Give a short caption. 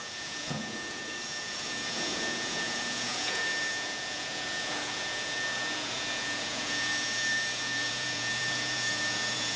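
Five-axis CNC router's HSD spindle running at high speed and carving a foam block: a steady high whine over a constant cutting hiss. A few short knocks sound now and then as the head moves.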